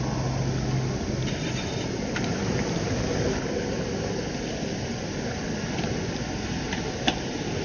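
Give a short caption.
Steady low rumble of a passing cement carrier's engine, heard from the shore under a haze of wind and water noise.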